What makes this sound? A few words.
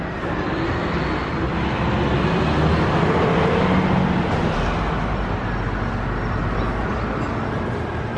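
vehicle engine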